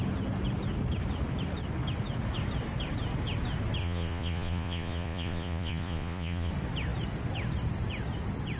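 Short high chirps, each falling quickly in pitch, repeating evenly about three times a second over the steady low rumble of city street noise.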